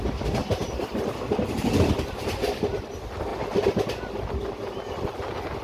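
Passenger coach of an express train running fast, heard from its open doorway: a steady rumble of wheels on the rails with a hum, and irregular clacks as the wheels pass over rail joints, loudest around one and a half and three and a half seconds in.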